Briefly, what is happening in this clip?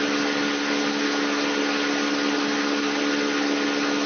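Steady hum with several held low tones over an even hiss, unchanging throughout. This is the background noise of the recording setup, such as a computer or microphone hum.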